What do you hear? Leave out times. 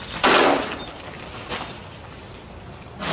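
Cracked laminated car windshields being handled and set down.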